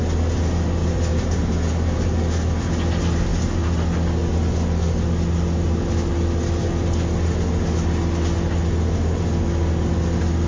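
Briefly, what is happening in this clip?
New Holland grape harvester running steadily while picking, heard from inside its cab: a constant deep engine and machinery hum with no change in speed.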